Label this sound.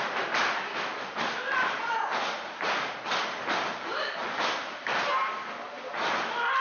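wrestling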